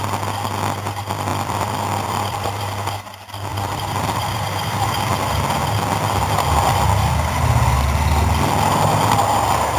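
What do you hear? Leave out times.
Hornby OO-gauge Class 153 model train running along its track, its motor whirring and its wheels rolling on the rails, heard close up from a mini camera riding on board.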